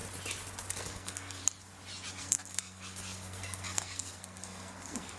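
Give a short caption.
Australian king parrots pecking and husking seed on a metal feeding tray: scattered sharp clicks and taps, over a steady low hum.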